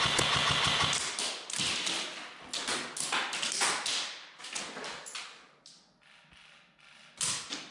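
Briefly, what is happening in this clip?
Airsoft electric guns firing on full auto.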